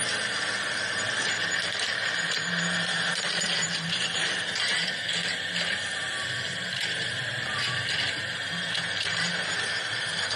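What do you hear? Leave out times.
Small electric motors and gearboxes of a toy remote-control excavator whirring steadily as it swings its arm and moves on its tracks.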